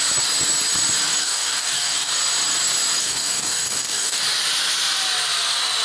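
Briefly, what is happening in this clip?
Electric angle grinder running against a cement-plastered wall, grinding off protruding sand grains to smooth it before skim coating.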